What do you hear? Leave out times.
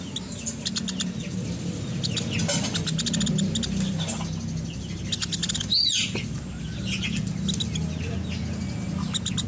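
Pelatuk beras woodpecker (freckle-breasted woodpecker) calling: repeated quick series of short, sharp, high-pitched notes.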